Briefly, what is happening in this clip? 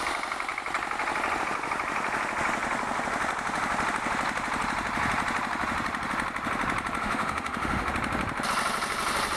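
A power tiller's single-cylinder diesel engine running under load as it works a wet, muddy field, with a fast, steady knocking chug.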